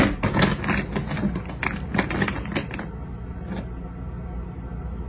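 Crayons rattling and clattering against each other and a clear plastic tub as hands shake it and rummage through it. It starts with a loud rattle, then a run of quick clicks that dies away about two and a half seconds in, with one more click a little later.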